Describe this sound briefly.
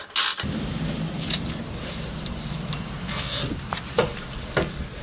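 Ratchet wrench clicking in repeated strokes as bolts are run down on the buggy's fuel tank bracket.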